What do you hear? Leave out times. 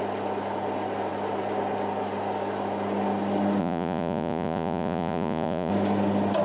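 Beko WM6103 front-loading washing machine in its interim spin stage after the wash.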